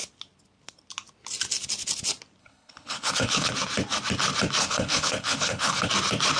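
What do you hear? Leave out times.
A small brush scrubbed over laptop RAM modules to clean them: bursts of quick, scratchy brushing strokes that stop and start, with two longer, louder spells of brushing.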